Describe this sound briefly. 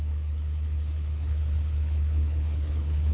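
Wind buffeting the microphone.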